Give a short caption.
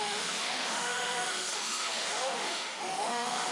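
Several 1/5-scale petrol RC trucks racing, their small two-stroke engines revving up and down and overlapping without a break.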